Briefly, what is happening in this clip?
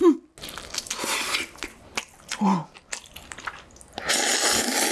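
Close-miked eating: crisp bites and crunching into crispy roasted meat.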